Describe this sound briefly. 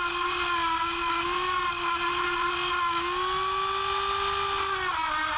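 Dremel rotary tool spinning up and running at a steady high whine with an abrasive drum bit, grinding corrosion out of the bore of a car battery terminal clamp.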